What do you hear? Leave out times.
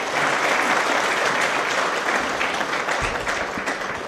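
Audience applauding. The clapping swells up quickly and holds steady.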